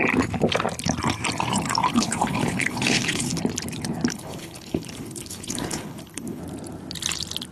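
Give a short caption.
Close-miked mouth sounds of eating jjamppong, spicy seafood noodle soup: wet chewing and smacking.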